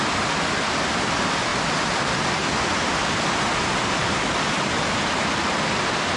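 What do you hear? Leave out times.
Fast, swollen river in flood rushing past in a steady, unbroken wash of water noise.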